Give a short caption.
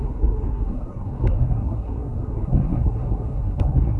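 Low, steady rumble of a car driving, road and engine noise heard from inside the cabin, with occasional short knocks.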